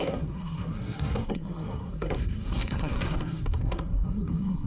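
Clicks and light knocks of a baitcasting rod and reel being handled in an aluminium boat, over a steady low hum.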